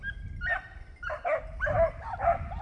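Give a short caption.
Beagles baying and yelping in quick, repeated calls, with more than one hound giving voice at once, as they give tongue on a rabbit's scent trail.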